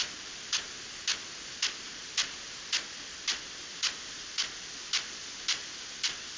Green Ln, Malton, UK - field irrigation system ...
field irrigation system ... parabolic ... Bauer SR 140 ultra sprinkler to Bauer Rainstart E irrigation unit ... standing next to the sprinkler unit ...